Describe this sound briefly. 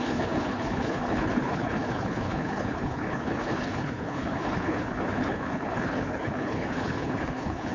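Hurricane wind and rain buffeting a car, a steady rushing noise with a low, even hum from the car underneath.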